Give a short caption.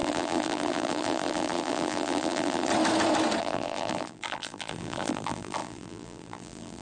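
Singer Starlet 6680 home sewing machine running steadily, sewing a stretch stitch that feeds the fabric forward and back.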